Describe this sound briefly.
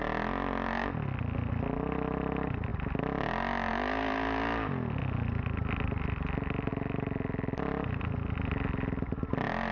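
Suzuki DR-Z400S dirt bike's single-cylinder four-stroke engine, bored out to 440 with a full Yoshimura off-road exhaust, revving up and down several times.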